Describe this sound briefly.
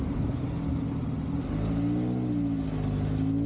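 Volkswagen Passat's engine running as the car drives along a street, picked up by a camera mounted low on the outside of the car, with road and wind noise.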